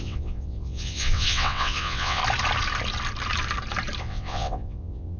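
Hot strawberry gelatin and milk mixture poured from a jug into a glass baking dish: a steady liquid pour that stops about a second before the end.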